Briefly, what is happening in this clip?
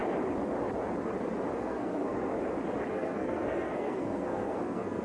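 Steady jet rumble of a B-2 Spirit bomber's four General Electric F118 turbofans in flight, an even, unbroken roar with no whine or tone standing out.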